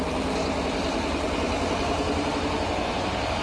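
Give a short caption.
A NOHAB MY diesel-electric locomotive's two-stroke V16 engine running hard as it hauls a train of passenger carriages past and away, over the steady rumble of the carriages on the rails.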